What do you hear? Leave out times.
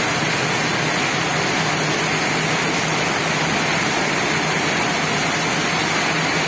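Heavy tropical downpour: rain pouring down steadily in an even, unbroken hiss.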